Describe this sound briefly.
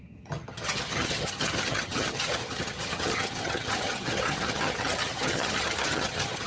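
A deck of tarot cards being shuffled by hand.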